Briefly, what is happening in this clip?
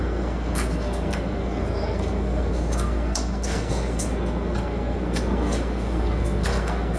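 Close-up mouth sounds of a man eating fried chicken by hand.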